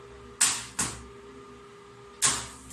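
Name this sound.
spot welder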